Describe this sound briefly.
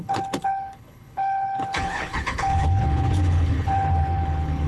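A few sharp clicks.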